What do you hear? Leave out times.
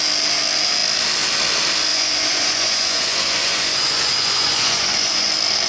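Angle grinder running steadily as it grinds the sharp edges off a sheet-steel cover plate: a continuous grinding hiss with a high, steady whine.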